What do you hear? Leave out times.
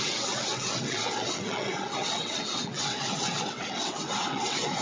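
A cloth wiped over the leather of a work boot by a gloved hand: faint, irregular rubbing strokes.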